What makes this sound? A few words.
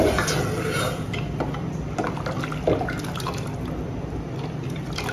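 liquid pouring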